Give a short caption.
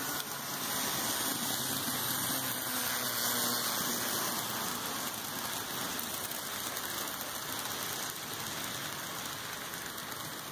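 HO scale model train running on its track.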